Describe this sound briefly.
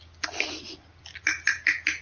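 Feeding spoon scraping and clicking against a baby-food bowl as the next spoonful is scooped.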